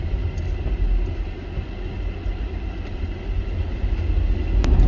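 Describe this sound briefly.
A car driving, heard from inside the cabin.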